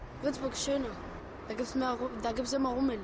a child explains that wuerzburg is more beautiful than wedding, berlin.
Berlin, Germany, April 2011